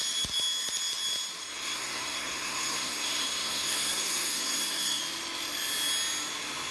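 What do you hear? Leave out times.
Portable benchtop table saw running and ripping a strip of vinyl J-channel lengthwise, with a steady high-pitched whine over the noise of the blade cutting the plastic.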